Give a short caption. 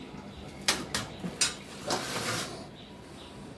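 Steel plate and metal kitchen utensils clattering as they are handled and set down.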